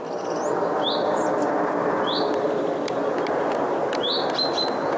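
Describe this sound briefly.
Twin-engine jet airliner passing low overhead.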